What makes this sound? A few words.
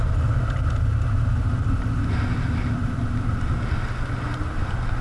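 engine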